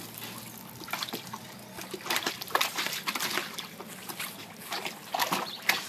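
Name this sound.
water splashing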